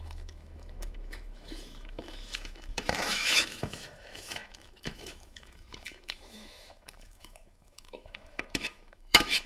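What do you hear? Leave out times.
Close-miked chewing and crunching of dry chicken chatpate, a crunchy puffed-rice snack mixed with fried chicken, with many short crisp crunches.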